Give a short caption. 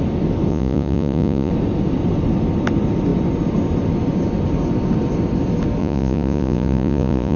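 Jet airliner cabin noise on final approach, heard from a window seat over the wing.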